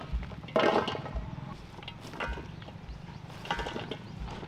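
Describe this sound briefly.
Cauliflower florets dropped by hand into a metal basin: a few soft knocks.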